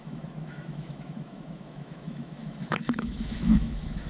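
Night insects, crickets, chirring steadily in a high tone. About three seconds in, a couple of sharp clicks, then a burst of rustling with a low rumble as the camera is pushed through tall grass.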